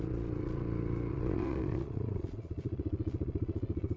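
Single-cylinder Husqvarna motorcycle engine running, then dropping to a slow idle about two seconds in, where the individual exhaust beats come through loud and open, about a dozen a second. The aftermarket slip-on exhaust has come loose from the header.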